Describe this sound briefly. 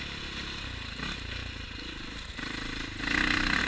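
Dirt bike engine heard from the rider's helmet camera on a rough forest trail.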